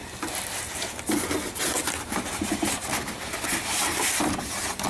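Cardboard model-kit box being opened by hand: the lid scraping and sliding off in a series of irregular rubs, scuffs and soft knocks.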